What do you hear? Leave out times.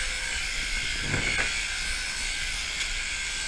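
Electric sheep-shearing handpiece, fitted with a 588 comb and 2–3 mm cutter, running steadily with a high, even whine as it cuts through a ewe's fleece.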